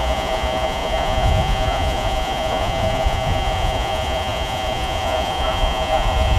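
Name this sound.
hum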